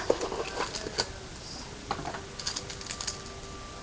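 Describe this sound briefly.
Trading card pack wrapper being torn open and crinkled by hand: scattered crackles and small clicks.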